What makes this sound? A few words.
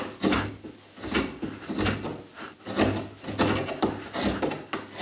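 spokeshave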